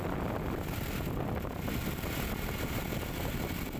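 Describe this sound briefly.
Wind buffeting the microphone on a moving vehicle, a steady rumbling noise, with a faint wavering whine underneath.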